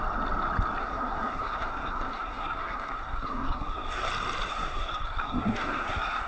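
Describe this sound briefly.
Seawater sloshing and gurgling against a kayak hull as it moves through the water.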